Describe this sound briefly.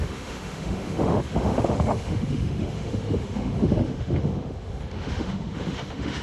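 Gusts of wind buffeting the microphone over the GP123 petrol engine, fitted with tuned exhausts, of a large RC Extra 330LX aerobatic plane idling as it taxis on grass.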